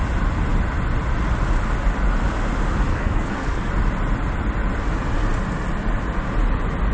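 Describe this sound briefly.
Steady road and wind noise inside a moving car.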